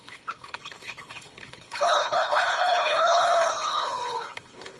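Young chickens pecking at feed with small clicks and soft clucks. About two seconds in, a rooster crows once, a long call of about two and a half seconds that falls in pitch at the end.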